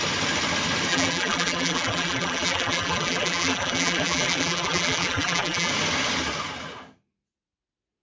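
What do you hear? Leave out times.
Food processor grinding roasted sesame seeds.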